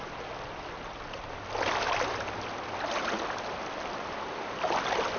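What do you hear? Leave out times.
Shallow river current rushing over rocks in a steady wash.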